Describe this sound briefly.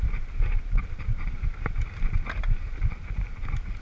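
Mountain bike riding fast over a rough, stony dirt track: wind buffeting the camera microphone in a steady low rumble, with the bike and tyres rattling over stones and occasional sharp knocks.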